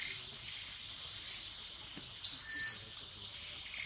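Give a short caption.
Wild birds giving short, sharp high-pitched chirps at irregular intervals, about a dozen in all, over a steady high-pitched insect drone.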